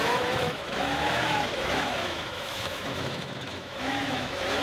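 John Deere 2038R compact tractor's three-cylinder diesel running under load as the front loader works dirt, with a whine that rises and falls several times.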